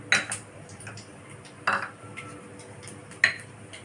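Stainless-steel bowls and a spoon clinking against each other and the counter, three sharp clinks a second and a half apart, one leaving a short ring, over a steady low hum.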